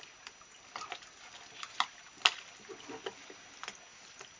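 Light water sounds with scattered sharp clicks and knocks around an inflatable dinghy, the loudest knock about two seconds in.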